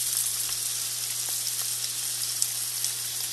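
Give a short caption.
Pork patties frying in a cast iron skillet: a steady sizzling hiss with small scattered pops.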